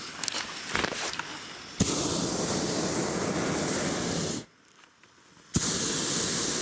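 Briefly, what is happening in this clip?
Hot-air balloon's propane burner firing in long blasts, heard from the basket.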